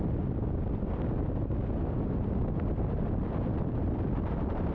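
Wind and road noise buffeting the microphone of a moving vehicle: a loud, steady rumble heavy in the low end.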